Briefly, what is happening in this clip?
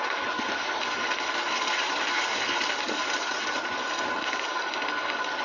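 Kei truck driving on a paved road, heard from a camera mounted low beside the wheel.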